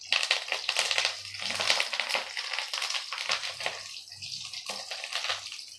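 Curry leaves and soya chunks deep-frying in hot oil: a dense sizzle with fast spluttering crackles as the fresh leaves hit the oil. It thins out near the end.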